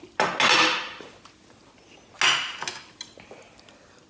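Two sharp clunks, about a second and a half apart, of a drinking glass and tableware being set down on a glass tabletop, each ringing briefly before dying away.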